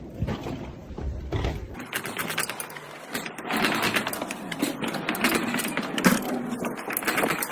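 Rapid clicking of a bicycle's freewheel hub as a road bike is wheeled along, mixed with knocks and rattles of the bike. The clicking gets denser about two seconds in.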